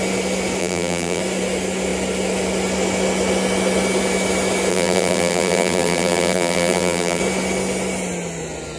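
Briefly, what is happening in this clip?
Commercial oxalic acid vaporizer running while it fogs vapour into a beehive entrance against varroa mites: a steady hiss over a steady motor hum.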